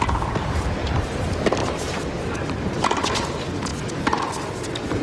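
Tennis rally on a hard court: a serve and then sharp pocks of racket strikes and ball bounces every second or so, over steady background noise.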